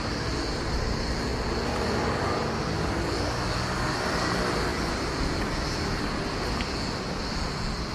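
Steady outdoor engine rumble, a distant vehicle or aircraft, with a constant high hiss above it.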